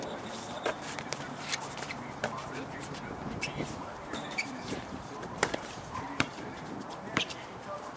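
A basketball hitting the rim with a brief ringing clang at the start, then the ball bouncing on the hard court and feet on the court as sharp, irregular knocks.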